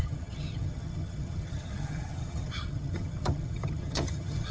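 Low, uneven rumble of wind on an action camera's microphone on open water, with a few sharp knocks and clicks of gear being handled on a plastic fishing kayak, the loudest two about three and a half and four seconds in.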